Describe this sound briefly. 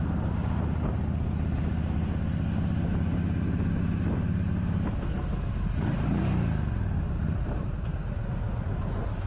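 Yamaha V Star 1300's V-twin engine running as the motorcycle is ridden.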